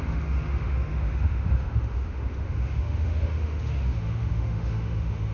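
A motor vehicle's engine running at low revs: a steady low hum that shifts slightly in pitch about three and a half seconds in.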